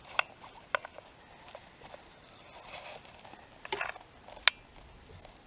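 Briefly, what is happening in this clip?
Scattered light clicks and knocks from a spinning rod and reel being worked while a hooked bass is reeled in.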